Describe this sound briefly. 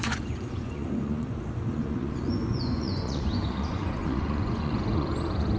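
Steady low outdoor rumble.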